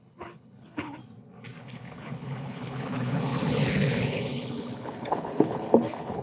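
Flying insects buzzing close to the microphone: two short wavering buzzes, then a steady whining hum that swells for a few seconds. Irregular knocks and rattles come in near the end.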